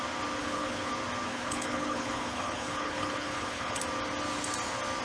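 Three computer mouse clicks, about one and a half, four and four and a half seconds in, each a quick double click of press and release, over a faint steady hum with a few held tones.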